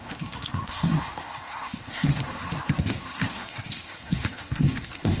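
Dog licking and gnawing at a frozen block of ice, with irregular low knocks and short clicks from its mouth and teeth on the ice. The loudest knocks come near the end.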